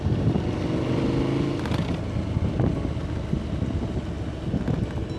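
KTM 1290's V-twin engine running as the motorcycle rides along, its note rising for a stretch about half a second in. A few sharp knocks are heard over it.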